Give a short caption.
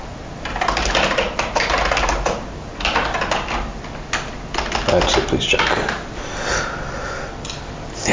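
Typing on a computer keyboard: rapid runs of keystrokes in several bursts with short pauses between them.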